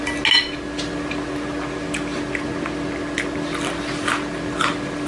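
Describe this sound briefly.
Metal spoon and fork clinking and scraping against a ceramic rice bowl while eating.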